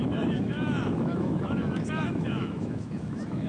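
Steady wind rumble on the camera microphone, with faint voices calling from the field.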